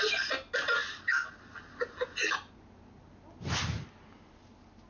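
Two girls shrieking and laughing over a video-chat call, a rapid run of loud outbursts for about three seconds. A single short burst of noise follows about a second later, then it goes quiet.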